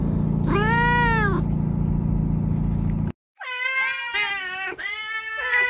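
A black-and-white cat meowing loudly in long, wavering yowls, starting about three and a half seconds in. Before that, over a steady low hum, comes a single squeak that rises and falls in pitch, from a small otter.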